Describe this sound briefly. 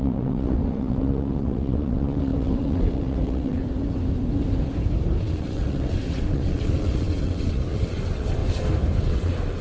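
Boeing 777-300ER's GE90 turbofans on approach and flyover: a steady, loud jet rumble with a whining engine tone that slowly falls in pitch as the airliner passes.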